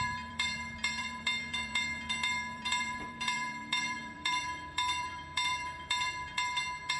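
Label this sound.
crossing bell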